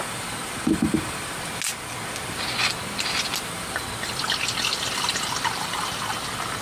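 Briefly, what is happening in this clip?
Tableware being handled at a meal.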